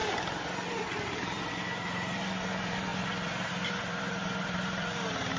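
Small engine of a homemade tracked vehicle running at a steady pitch as the vehicle drives across grass.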